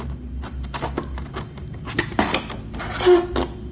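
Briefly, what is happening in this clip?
Hands handling a clear plastic blister box: scattered sharp clicks, taps and scrapes of stiff plastic.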